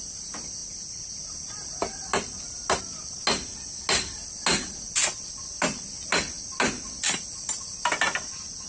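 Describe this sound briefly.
Bolo knife chopping a piece of wood.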